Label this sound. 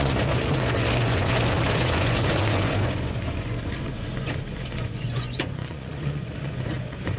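race car engine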